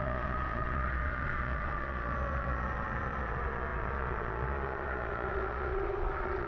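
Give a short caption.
Nanrobot LS7+ electric scooter's hub motors whining while riding at speed.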